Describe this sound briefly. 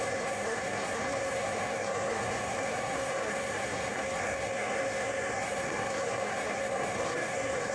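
Small air compressor running steadily with a humming drone, together with the hiss of an airbrush-type spray gun spraying paint.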